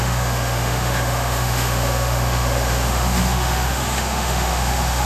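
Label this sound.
excavator engine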